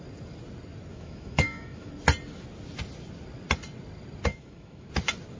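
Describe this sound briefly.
Blows of a hand tool.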